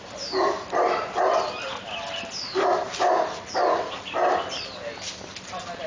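A Siberian husky barking during rough play with another husky: three short barks about half a second in, then four more a second and a half later.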